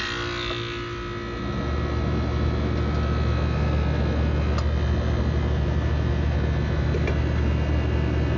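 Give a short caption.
A 1980 Lennox HS9 central air conditioner, cover off, starting up.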